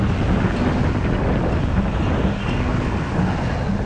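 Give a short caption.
Wind buffeting the microphone while riding a two-wheeler through city traffic, over a steady low engine and road hum.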